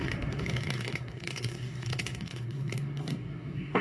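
Electric pedestal fan motor running with no blades fitted, a steady low hum with irregular light clicking on top. It runs again after repair, with its failed thermal protector wired straight through and its shaft cleaned and bushings greased.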